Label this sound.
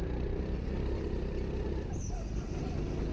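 go-kart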